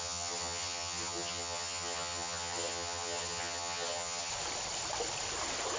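Shallow river running over rocks in a steady rushing wash, with a constant high insect drone above it.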